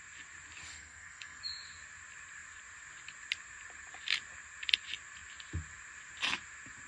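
Scattered light clicks, taps and scrapes of a screwdriver and small metal parts being worked at the end of an aluminium blind rail, with a few sharper knocks between about three and a half and six and a half seconds in. Behind them runs a steady high chirring of insects.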